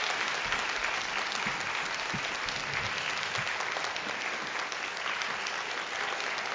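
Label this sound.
applause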